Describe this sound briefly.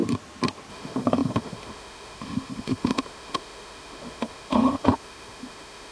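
A young macaque chewing and crunching lotus seeds.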